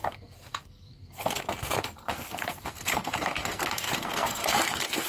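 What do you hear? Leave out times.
Clear plastic blister packaging crackling and clicking as action figures are handled and pushed about in their moulded tray, with runs of rapid sharp clicks and occasional knocks.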